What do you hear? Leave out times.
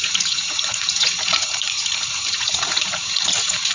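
Whole tilapia going into hot oil in a wok.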